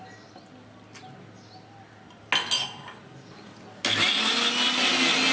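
Electric mixer grinder blending roasted sesame seeds and a little water into tahini paste in its steel jar: a short burst about two and a half seconds in, then the motor runs steadily at speed from about four seconds in. Light clinks of a spoon on the steel jar come before.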